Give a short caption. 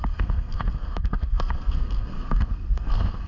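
Loose GoPro mount rattling while a mountain bike rides fast over a dusty dirt trail: a rapid, irregular clatter of knocks over deep wind rumble on the microphone.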